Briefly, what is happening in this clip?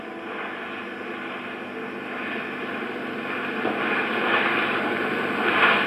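A steady rushing drone with faint held tones underneath, slowly growing louder, like a theatre sound-design effect.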